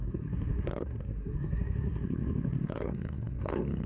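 Yamaha MT-07's 689 cc parallel-twin engine idling loudly through an Akrapovic 2-in-1 carbon exhaust with its baffle removed. Four short sharp pops come through it: one at the start, one about half a second in, and two near the end, with the engine note dropping back after the last two.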